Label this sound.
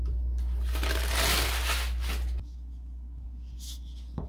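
rustling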